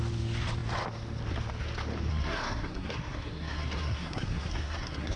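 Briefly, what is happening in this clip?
Wind buffeting the microphone and skis hissing and scraping over packed snow.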